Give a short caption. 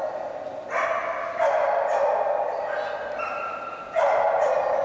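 A dog barking repeatedly during an agility run, in loud sudden bursts that echo and die away in a large indoor hall.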